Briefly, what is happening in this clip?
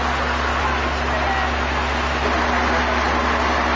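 Passenger boat's engine running with a steady low hum under wind and water noise, with passengers talking in the background. The sound changes abruptly a few times where the recording is cut.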